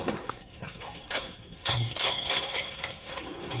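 Irregular light clicks and rustling from a hand-held phone and clothing as the person carrying it moves.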